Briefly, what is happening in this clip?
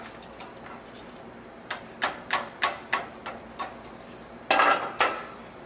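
Stainless steel saucepans and a metal ladle clanking and knocking against each other in irregular clusters of sharp clinks.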